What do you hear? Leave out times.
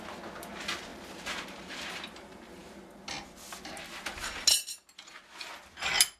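Forge blower running with a steady rush that slowly dies away as the iron is heated for the twist.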